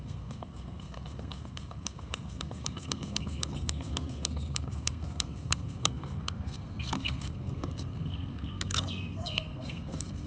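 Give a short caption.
A screwdriver working the gear-head screws out of an angle grinder: a steady run of small metallic clicks and taps from the screwdriver and the grinder's housing.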